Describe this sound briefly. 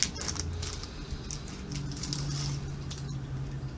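Plastic snack wrapper crinkling and tearing as a sesame bar is unwrapped by hand.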